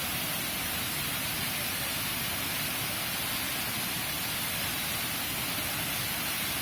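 Monsoon-fed waterfall cascading over rock ledges into a pool: a steady, even rush of water.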